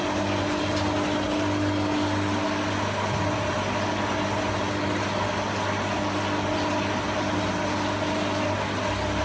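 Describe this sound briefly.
Steady electrical hum of running aquarium equipment: a low buzz with several steady tones over a hiss, not changing.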